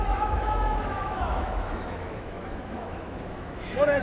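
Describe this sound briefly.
A distant voice in a large sports hall.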